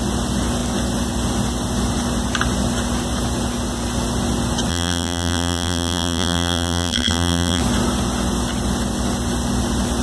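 Low steady electrical hum over quiet room tone, with a faint click about two seconds in and a sharper one about six and a half seconds in.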